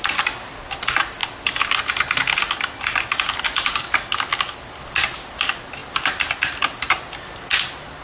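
Typing on a computer keyboard: runs of quick keystrokes and a few louder single clicks, as code is written.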